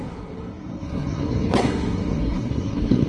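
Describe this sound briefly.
Aerial firework shells bursting.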